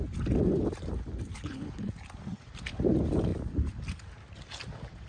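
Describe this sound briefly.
Snow boots squelching and sloshing through wet mud and puddles, step after step, with sucking and splashing noises. The steps come unevenly.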